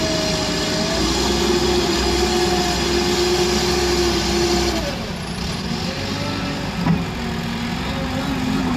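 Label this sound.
backhoe loader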